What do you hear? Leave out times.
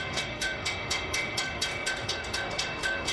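Federal Signal mechanical railroad crossing bell ringing with steady, evenly spaced strikes. Over it, an approaching train's locomotive horn sounds two long blasts, a short one and a final long one, the standard signal for a grade crossing.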